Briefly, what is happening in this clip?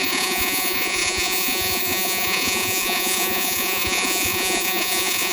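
Queensland Rail electric multiple-unit trains.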